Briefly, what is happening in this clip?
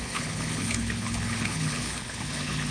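Hornby Mallard model locomotive's small electric motor humming faintly as it crawls along the track at a very low throttle setting. The hum wavers in pitch and level, with a few light ticks.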